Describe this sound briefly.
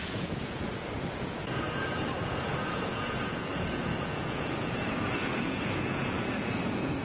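Airbus A320-family jet airliners' engines at takeoff thrust.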